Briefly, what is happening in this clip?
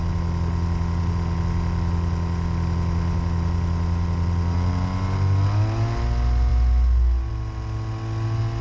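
Rotax 503 two-stroke twin-cylinder engine of a Storch ultralight running steadily on the ground with the propeller turning.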